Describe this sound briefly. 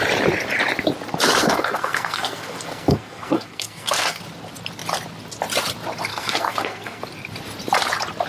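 Paddle strokes pushing a small boat through dense marsh vegetation: irregular swishes, sloshes and drips of water.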